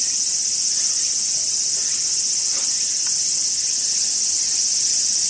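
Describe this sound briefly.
A steady, high-pitched chorus of insects.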